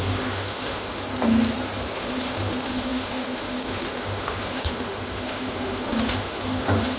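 Bun parottas shallow-frying in plenty of oil on a hot tawa: steady sizzling with scattered crackles, and a few soft knocks as a wooden spatula presses them.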